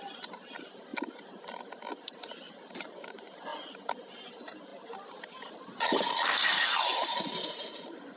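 Small metallic clicks of a keyed drill chuck being tightened with its chuck key, then about six seconds in the corded electric drill is switched on briefly: its motor whirs up and winds down with a falling whine over about two seconds.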